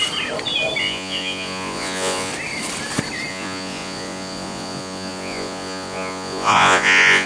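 Woodland ambience: small birds chirping over a steady high insect whine. About six and a half seconds in there is a loud rustle of leafy branches, twice in quick succession.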